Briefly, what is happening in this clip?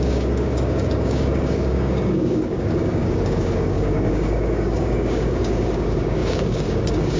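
HGV's diesel engine running at low speed through a tight turn.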